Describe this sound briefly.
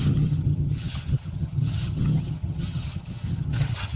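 Footsteps through dry, harvested rice straw and stubble, with several irregular rustling, crunching strokes over a low, uneven rumble.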